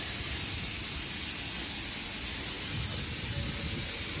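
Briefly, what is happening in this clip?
Steady high hiss of spray-painting equipment applying primer to a ship's hull, over a low rumble.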